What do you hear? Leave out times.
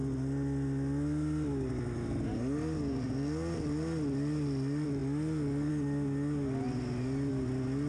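Turbocharged two-stroke snowmobile engine, close up, revving up and down in quick throttle blips as the sled works through deep powder.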